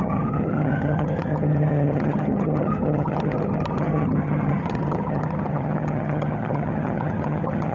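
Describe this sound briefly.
Kawasaki KLE250 motorcycle engine running under way in heavy rain, with rush and wind noise on the microphone and many sharp ticks.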